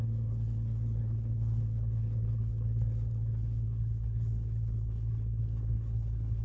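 2015 Fiat 500 Abarth's 1.4-litre turbocharged four-cylinder idling steadily just after a cold start, heard from inside the cabin.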